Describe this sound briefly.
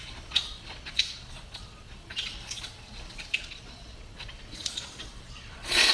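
Crackling and snapping of prawn shells being peeled apart by hand, a run of sharp separate clicks.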